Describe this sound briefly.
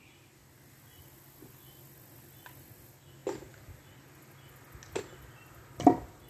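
Power drill driving screws into the wooden framing of a lean-to, in four spells.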